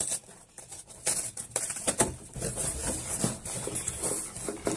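Hands opening a packed order box: an irregular run of small crackles, clicks and rustles as the box and its packing are pulled open.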